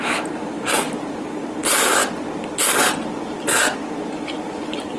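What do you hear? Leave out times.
Blowing on hot rappokki to cool it.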